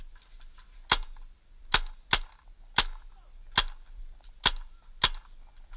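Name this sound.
paintball marker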